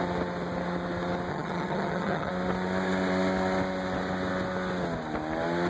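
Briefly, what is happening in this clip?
Small outboard motor driving a jon boat, running steadily.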